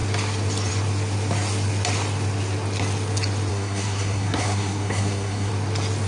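Wooden spatula stirring eggplant and egg in a nonstick frying pan, with three sharp clicks of the spatula against the pan, the loudest about two seconds in. A steady low hum runs underneath.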